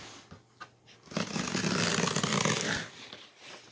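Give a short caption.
Cardboard shipping box being torn open by hand: packing tape and cardboard ripping in several long tears.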